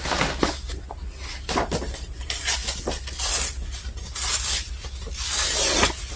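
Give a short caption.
Paper being handled and torn by hand: a faint series of short, irregular rips and rustles.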